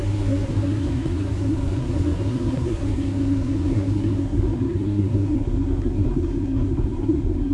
Hofstrasse, Birsfelden, Schweiz - Kraftwerk Birsfelden
inside a hydro-electric powerplant
Take a dive down to the turbines and listen to the rotation from the inside. The noise is transmitted directly through the building's concrete structure up to the iron handrail of the pedestrian bridge, where the sound is picked up with the modified magnetic pickup from a bass guitar.
Recorded on a Zoom H6 with added sound from the MS microphone.